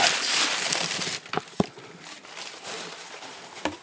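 Brown kraft packing paper crumpling loudly as it is pulled out of a cardboard box, for about a second and a half, then quieter rustling with two light taps.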